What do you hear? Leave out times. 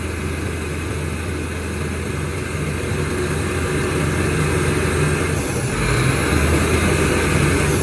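Diesel engine of a SHACMAN 6x4 dump truck running while its tipper body is raised.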